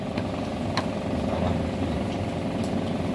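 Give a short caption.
An engine running steadily at idle.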